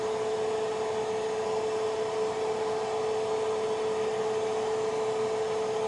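Creativity ELF 3D printer idling just after power-on: a steady mid-pitched hum over a faint hiss, unchanging throughout.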